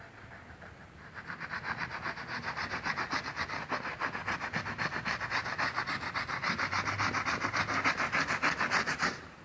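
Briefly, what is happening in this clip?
A toothbrush scrubbing grout residue off textured stained glass in a grouted mosaic, in fast back-and-forth strokes.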